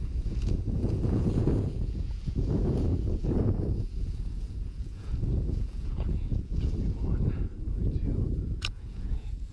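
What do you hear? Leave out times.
Footsteps through tall dry grass and snow as a person paces off a distance, the grass swishing against the legs, under heavy wind rumble on the microphone.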